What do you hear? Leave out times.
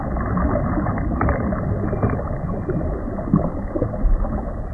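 Small sea waves washing and lapping onto a shore, muffled.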